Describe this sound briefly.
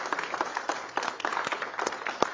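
A small crowd clapping.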